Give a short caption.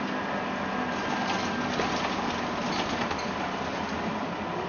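Interior of a Scania K230UB Omnilink single-decker bus on the move: its five-cylinder diesel engine running steadily.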